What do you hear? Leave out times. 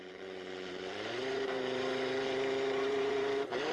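Racing car engine revving.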